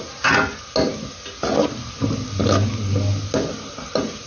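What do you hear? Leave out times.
Chicken, onions and green chillies sizzling in a metal pot on a gas burner.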